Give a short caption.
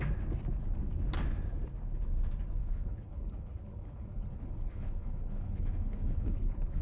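Low rumble and rattling of a vehicle jolting along a rough, rutted dirt road.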